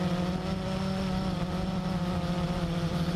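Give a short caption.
Radio-controlled model aircraft's motor running steadily, heard close up from a camera mounted on the aircraft, its pitch wavering slightly with throttle changes.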